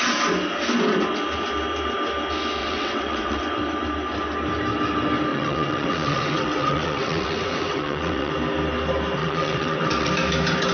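Electric drain-cleaning machine running steadily, its motor spinning a coiled spring cable that is being fed down a clogged bathroom floor drain.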